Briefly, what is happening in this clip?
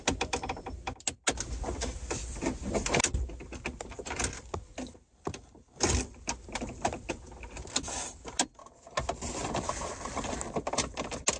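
Hard plastic dashboard trim panel around the radio of a 2014 Chevrolet Silverado being pried and tugged loose by hand: many rapid clicks, knocks and creaks of plastic trim and its metal retaining clips, with a few short pauses.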